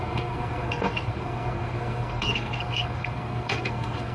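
Spoons and forks clinking and scraping against plates as two people eat, a few separate clinks, the loudest about a second in and near the end, over a low steady hum.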